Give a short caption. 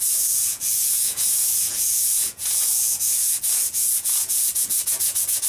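Sandpaper rubbed by hand back and forth along the length of a rusty steel crosscut saw blade, scouring off rust and patina.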